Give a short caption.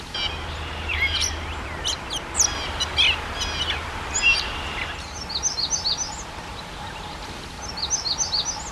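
Several songbirds singing over one another in a spring chorus: quick clusters of very high notes, sweeping whistled phrases and scattered chirps, with a low steady background rumble.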